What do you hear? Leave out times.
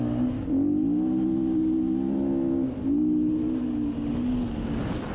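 Gas Gas 350F four-stroke enduro motorcycle engine under load on a sandy trail, revving up and down with the throttle and easing off briefly a few times.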